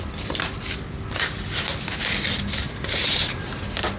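Kraft paper and card being handled: a few crisp snaps and rustles spread out, the sharpest about one and a half seconds in, with a longer rustle around three seconds in.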